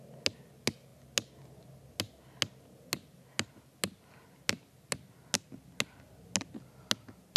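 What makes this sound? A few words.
tent peg hammering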